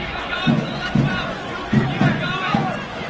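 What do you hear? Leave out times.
Match ambience from the soccer ground: indistinct voices from the field and stands.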